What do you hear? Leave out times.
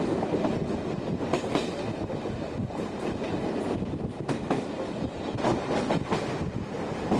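Commuter train running on the rails, its wheels clicking over the rail joints.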